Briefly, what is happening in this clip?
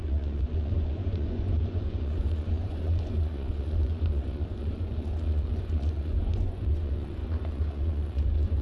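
Steady low wind rumble on the microphone of an action camera on a moving bicycle.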